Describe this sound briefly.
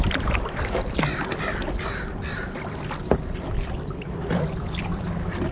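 Birds calling over the splash and drip of a kayak paddle, with wind rumbling on the microphone.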